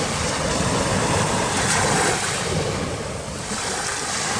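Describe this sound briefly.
Black Sea waves breaking and washing up the shore.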